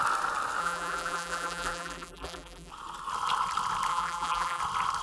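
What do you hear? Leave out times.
Cider running from a wooden barrel's tap and pouring into glass.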